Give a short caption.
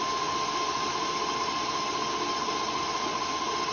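CNC metal lathe running a turning cycle, its spindle spinning a four-jaw chuck and shaft steadily, with a steady high-pitched whine over the even machine noise.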